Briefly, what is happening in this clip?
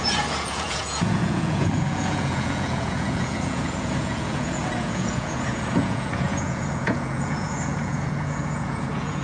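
Dump truck's diesel engine running as its raised bed tips out a load of soil and stones, with scattered knocks and clatter over the engine.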